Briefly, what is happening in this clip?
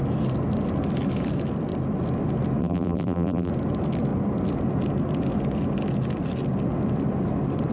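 Metallic foil wrapping of an L.O.L. Surprise ball crinkling and crackling as it is picked at and peeled by hand, over the steady low drone of an airliner cabin.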